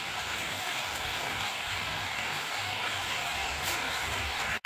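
Rice-flour finger chips sizzling steadily as they deep-fry in hot oil in a kadhai. The sizzle cuts off suddenly near the end.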